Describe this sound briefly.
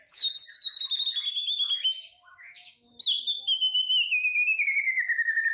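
White-rumped shama singing.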